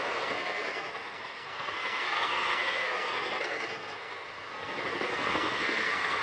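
Blue passenger coaches of an Indian Railways express train running past close by, with a steady wheel-on-rail rumble and clatter. The noise swells and eases every few seconds as the coaches go by.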